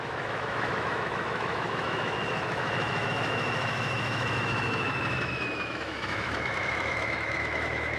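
Scania 143H 450 V8 truck engine, straight-piped, running loud at low speed as the tractor unit rolls slowly past. A high whistle that slowly falls in pitch rides over the engine from about two seconds in.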